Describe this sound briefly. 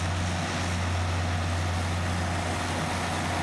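Diesel tractor engines and a Pik Rite 290 tomato harvester running together in a steady, loud drone as the machines work through the field.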